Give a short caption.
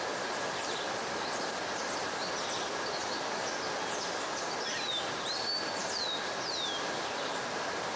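Steady rushing of a large waterfall in flood, heard from a distance, with a thin steady high tone underneath. Birds call over it.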